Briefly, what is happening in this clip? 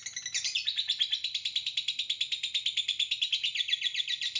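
Fischer's lovebird singing a long 'ngekek': a rapid, unbroken chattering trill of high, shrill notes.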